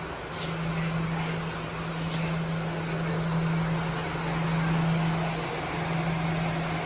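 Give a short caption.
Commercial bakery machinery, such as a conveyor bread oven, running with a steady low hum over a wash of noise.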